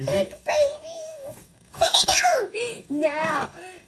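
A young child's high-pitched excited squeals and giggles, in several short bursts, the loudest about two seconds in.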